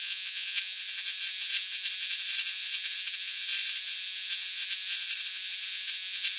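Metal lathe running with a four-jaw chuck spinning, the tool cutting the workpiece: a steady high-pitched whir and hiss that cuts off suddenly near the end.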